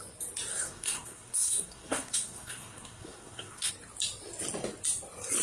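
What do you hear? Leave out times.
A person eating noodle soup from a small bowl with a spoon: an irregular scatter of short clicks and slurps.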